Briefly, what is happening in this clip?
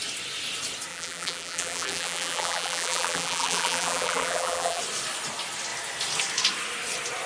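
Handheld shower head spraying water in a bathtub, a steady hiss of spray that rises and falls in loudness as the stream moves over the body and the tub.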